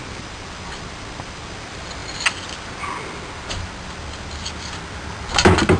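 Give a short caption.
Steel tongs knocking and scraping against a freshly poured metal casting as molding sand is knocked off it in a tray. There are scattered light clicks.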